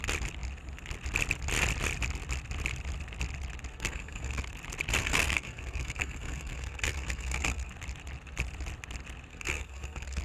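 Riding noise picked up by a bike-mounted camera: a steady wind rumble on the microphone, with crackling rattles and sharp knocks at irregular moments as the bicycle rolls over rough pavement.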